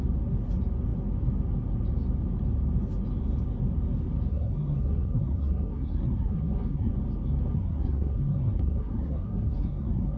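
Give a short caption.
Car engine idling, a low steady rumble heard from inside the cabin, with a few faint small clicks.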